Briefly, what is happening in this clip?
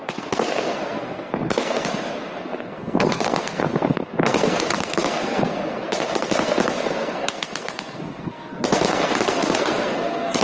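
Fireworks going off: a long series of sharp bangs at irregular intervals, each trailing off in an echo, over a continuous crackle.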